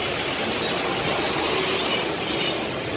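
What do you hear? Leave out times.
Steady road traffic noise from cars, trucks, motorcycles and tricycles on a multi-lane highway.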